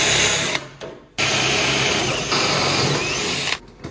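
DeWalt cordless drill drilling through a metal mounting plate into a fiberglass body panel, in two runs: a short one of under a second, then after a brief pause a steady run of about two and a half seconds.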